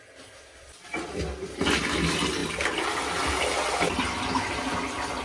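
Siphonic toilet flushing as a test flush: a rush of water into the bowl builds from about half a second in, runs loud for a few seconds and eases off near the end.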